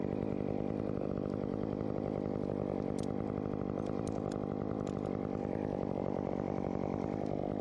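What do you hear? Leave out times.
Two-stroke chainsaw running steadily, its engine note wavering slightly under load.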